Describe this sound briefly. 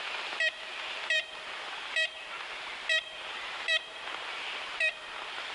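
Ivory-billed woodpecker giving its kent calls.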